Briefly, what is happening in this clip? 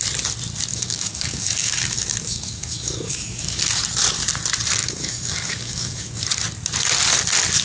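Dry fallen bamboo leaves crackling and rustling in irregular bursts as cats roll about on them and are petted.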